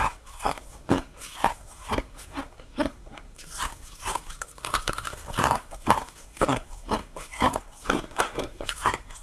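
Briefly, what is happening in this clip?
A person chewing hard, clear ice chunks: a steady run of sharp, crisp crunches as the ice is bitten and ground between the teeth.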